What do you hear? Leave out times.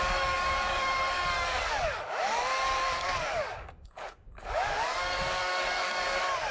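Two-stroke chainsaw cutting into a downed tree trunk, throttled in about seven bursts.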